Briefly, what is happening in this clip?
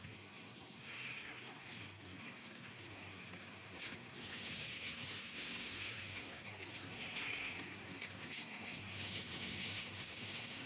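Automatic chain link fence machine working through its weaving cycles.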